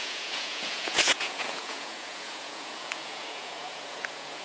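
Steady hiss of heavy rain, with one sharp knock about a second in and a few faint ticks.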